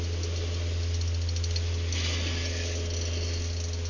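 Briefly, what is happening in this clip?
Spinning reel on an ice-fishing rod clicking and rattling in bursts while reeling against a big fish on the line, over a steady low hum.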